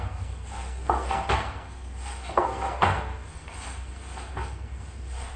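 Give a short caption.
Hands working a ball of roti dough on a steel plate (parat): irregular soft knocks and light clatter of the plate.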